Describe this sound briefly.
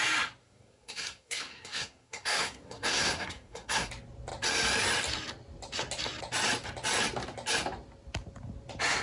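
Electric motors and plastic gear trains of the remote-controlled Happy Build YC-22012 brick-built heavy forklift whirring in many short stop-start bursts, with gear rattle, as it is driven and worked by remote control.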